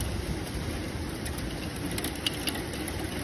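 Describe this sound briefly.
Steady rain hiss with scattered drip clicks.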